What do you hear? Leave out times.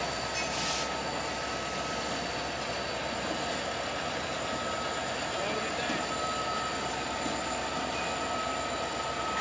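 Norfolk Southern freight train passing close by behind its diesel locomotives, a GE D8-40CW, a D9-40C and two EMD SD60s, with steady rolling noise and wheel squeal.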